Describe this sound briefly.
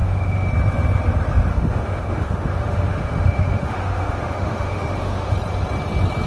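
Diesel engine of a Volvo FM crane truck running steadily at idle while it powers the truck-mounted knuckle-boom crane lifting a septic tank.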